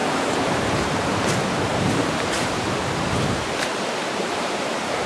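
A river rushing over rocks and the remains of a weir, a steady hiss of white water. A few faint clicks come through it.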